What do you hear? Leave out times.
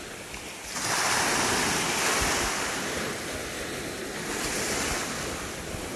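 Sea waves breaking and washing up the beach, with wind rumbling on the microphone.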